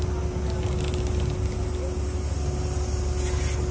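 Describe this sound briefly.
Purse seiner's engine and deck machinery running steadily: a constant low rumble with a steady hum and a few light knocks.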